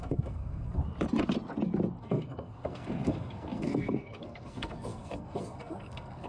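Irregular knocks, bumps and clatter in a small aluminum jon boat, as hull, gear and rod holders are bumped while a hooked bass is played beside the boat. The knocks come thickest between about one and four seconds in, over a steady low rumble.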